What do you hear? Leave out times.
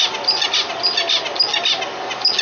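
Zebra finch singing.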